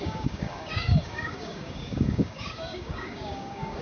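Distant high-pitched voices chattering in short bursts, about a second in and again near three seconds, with low bumps of wind or handling on the microphone.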